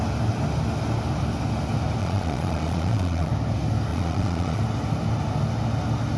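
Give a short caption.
Zoomlion combine harvester running steadily as it cuts paddy, a loud, even engine and machinery drone.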